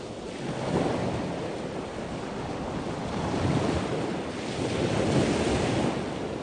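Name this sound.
ocean waves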